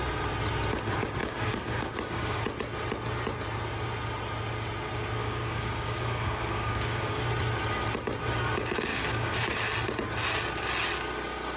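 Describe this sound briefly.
Fireworks crackling.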